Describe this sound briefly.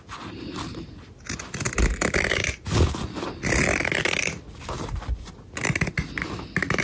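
Pinking shears snipping through the sewn seam allowance of layered cotton fabric, in about five short runs of quick cuts with brief pauses between them.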